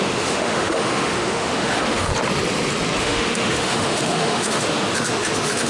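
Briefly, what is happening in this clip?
Small river flowing steadily.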